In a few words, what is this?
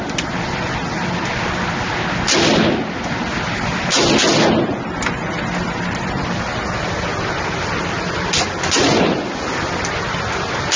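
rifle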